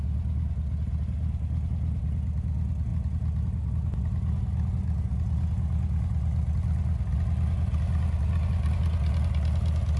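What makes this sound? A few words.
car engine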